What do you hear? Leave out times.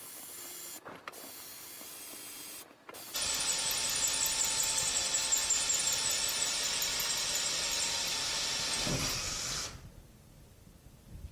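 Cordless drill with a 3/16-inch bit boring through drywall, enlarging small pilot holes for drywall anchors.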